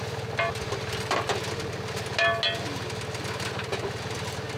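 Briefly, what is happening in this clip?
Small tractor engine running steadily, driving a potato harvester's rotating wire sieve drum.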